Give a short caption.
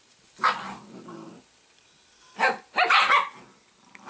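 Italian greyhounds play-fighting, barking and growling in bursts.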